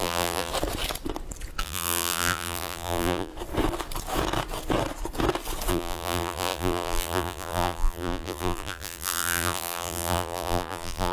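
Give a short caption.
Freezer frost and crushed ice being bitten and chewed close to a clip-on microphone.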